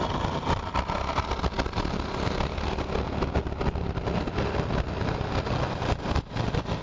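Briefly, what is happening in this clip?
TVS Jupiter scooter running at riding speed in street traffic, its single-cylinder engine under the rumble of wind buffeting the microphone.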